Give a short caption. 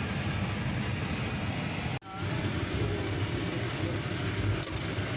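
Loud, steady drone of a train power van's diesel generator, a constant low rumble under a hiss, heard from the kitchen inside the van.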